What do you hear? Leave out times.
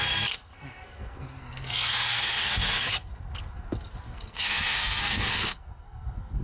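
DeWalt cordless drill driving screws through a Z channel into standing seam metal roofing.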